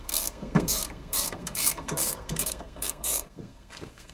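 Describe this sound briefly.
Hand tools working a bolt on a truck's steering cardan shaft.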